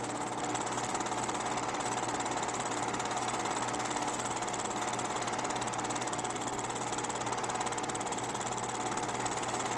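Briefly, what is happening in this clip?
Film projector running, a steady mechanical clatter with no change through the whole stretch.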